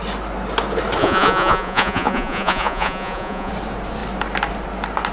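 Handling noise as a Parrot Swing minidrone is lifted out of its foam packaging and set down: scattered light clicks, taps and brief rustles, with a quick run of small clicks near the end.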